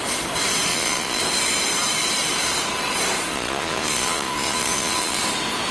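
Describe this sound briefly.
New York City Subway R188 train pulling out of an underground station and running past on the track: a steady, loud rumble of steel wheels on rail. A sustained high whine rides over the rumble, with an occasional clack.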